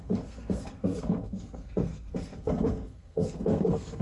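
Dry-erase marker writing on a whiteboard: a run of short squeaking strokes, about two a second, as figures are drawn.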